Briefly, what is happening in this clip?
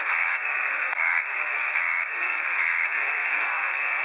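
Shortwave radio static from a web SDR receiver in upper-sideband mode: a steady, band-limited hiss with a faint, regularly repeating pulse in it. This is a weak signal on 17730 kHz, one of the frequencies of the new Russian 'Buzzer' transmissions, which the uploader takes to be related to the new Buzzer.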